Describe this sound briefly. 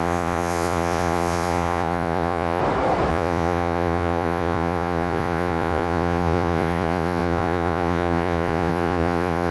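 MTR M-Train electric metro train running between stations, heard from inside the carriage: a steady, loud rumble of wheels on rail and running gear.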